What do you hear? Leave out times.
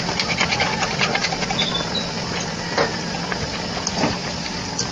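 Chicken afritada simmering in a pan: faint, irregular small pops and crackles of bubbling sauce over a low steady hum.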